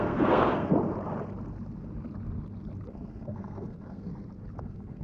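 A sudden loud rush of noise that swells twice and fades over about a second and a half, leaving a low steady hiss with a few faint ticks.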